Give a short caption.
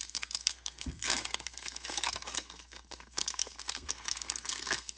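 Foil wrapper of a Pokémon TCG Lost Origin booster pack crinkling and tearing as it is opened, an irregular run of crackles throughout.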